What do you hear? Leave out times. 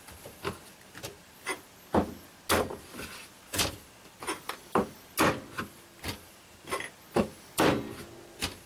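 Cleaver chopping through a large, hard winter squash and striking the cutting board, in sharp separate knocks.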